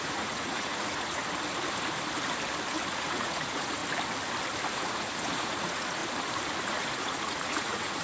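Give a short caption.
Shallow stream flowing over stones: a steady, unbroken babble of running water.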